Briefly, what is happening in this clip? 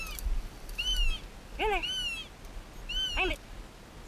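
A bird dog yipping and whining in short excited cries while it hunts through a brush pile.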